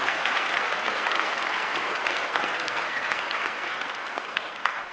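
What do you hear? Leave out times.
Crowd applauding. A few sharp claps start it.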